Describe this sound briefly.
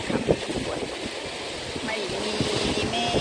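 Wind buffeting the microphone on a moving boat at sea, over a steady rush of water along the hull.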